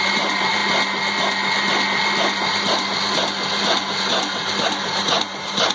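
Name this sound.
stationary engine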